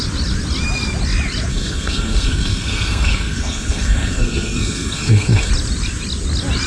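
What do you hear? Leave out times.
Birds chirping and calling over a steady low rumble.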